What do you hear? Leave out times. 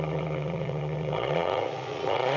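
Mazdaspeed3's turbocharged 2.3-litre four-cylinder heard through stock exhaust tubing and an AeroTurbine muffler with the resonators removed.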